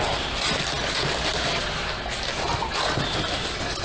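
Cardboard shipping box being opened by hand: the flaps rustling and scraping, with a few sharp knocks and crinkles.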